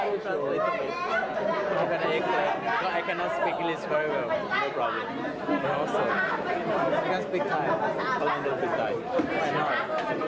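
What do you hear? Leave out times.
Many people's voices talking over one another in steady chatter.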